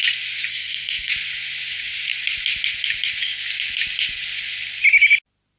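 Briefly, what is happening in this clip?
Eurasian nuthatch calling.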